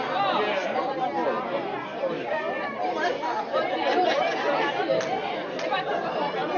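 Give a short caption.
Many people talking at once, overlapping conversation and chatter echoing in a large room.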